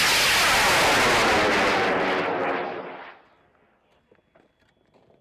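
Cesaroni K740 C-Star high-power rocket motor igniting at once into a loud rushing roar. It burns for about three seconds, then fades away quickly as the rocket climbs.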